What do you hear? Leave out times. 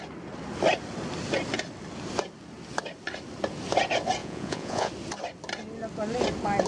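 Metal spatula scraping and clinking against a steel wok as fried rice is stir-fried, in quick irregular strokes over a steady sizzle.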